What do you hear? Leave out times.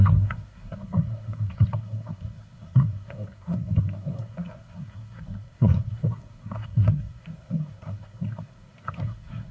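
Small waves lapping and slapping against a kayak hull.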